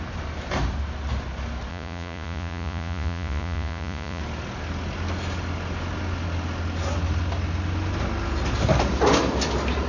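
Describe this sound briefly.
Mobile crane's diesel engine running under load while it hoists a wrecked large truck.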